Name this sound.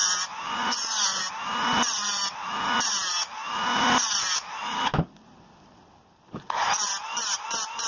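scraping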